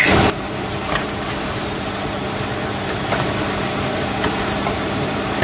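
Low, steady hiss of a tomato and prawn curry cooking in the pan, over a faint fan hum. A sharp click comes a moment in, the sound drops quieter just after, and a few soft clicks of the wooden spatula follow.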